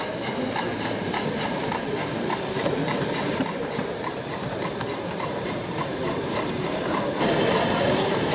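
Model trains running on a model railway layout: many small, regular clicks of wheels over rail joints above a steady rumble, which grows louder about seven seconds in.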